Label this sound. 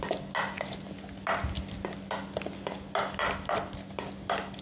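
stirring in bowl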